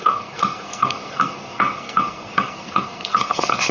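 Motor oil glugging out of a plastic jug into a funnel as air bubbles back in: short, sharp glugs at a steady rate of about two and a half a second. A quicker flurry of clicks comes near the end.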